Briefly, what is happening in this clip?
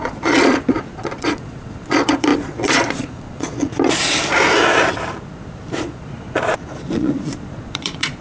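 Hands handling a PC cooling fan's wires and connectors.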